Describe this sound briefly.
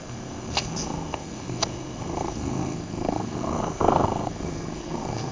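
Domestic cat purring steadily right up against the microphone, with a few light clicks.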